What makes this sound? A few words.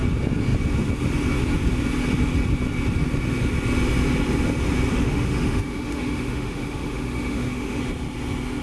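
dump truck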